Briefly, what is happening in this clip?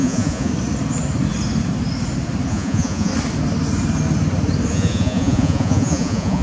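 Outdoor ambience.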